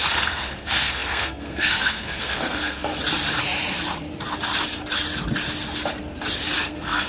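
Steel hand trowels scraping and smoothing wet concrete in repeated swishing strokes, roughly one a second. A faint steady hum joins about two and a half seconds in.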